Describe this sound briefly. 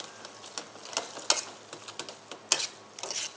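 Metal wok spatula stirring and scraping a beef stir-fry in a wok, with irregular clinks and knocks of metal on metal over a faint sizzle.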